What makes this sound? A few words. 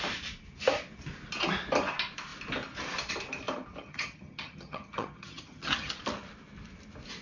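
metal parts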